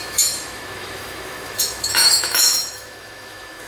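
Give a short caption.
Square steel tubing pieces clinking against each other and the tile floor as they are set down: two sharp clinks.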